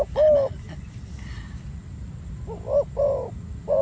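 Spotted doves cooing: short, low, hooting coos in pairs, with a pause of about two seconds between the first pair and the next ones.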